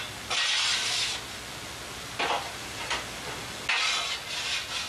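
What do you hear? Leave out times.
Spatula scraping freshly baked cookies off a cookie sheet and setting them on a plate: a dozen or so short, irregular scrapes and clicks.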